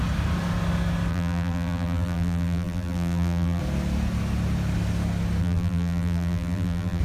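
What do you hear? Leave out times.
1969 Chevrolet Camaro's engine running under way down the highway, heard from inside the car.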